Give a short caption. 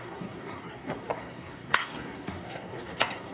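Baseball bat striking pitched balls in batting practice.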